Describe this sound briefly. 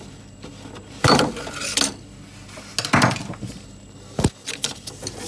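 Hands and a flathead screwdriver working inside a Biasi combi boiler to take out its flow turbine: scattered clicks, light knocks and rattles of metal and plastic parts.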